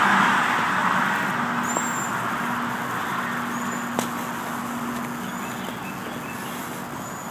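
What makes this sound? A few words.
vehicle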